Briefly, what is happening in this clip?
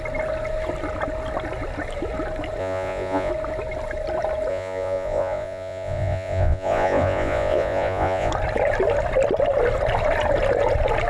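Pool water heard from an underwater camera: muffled churning and bubbling from a swimmer's strokes and kicks, over a steady hum.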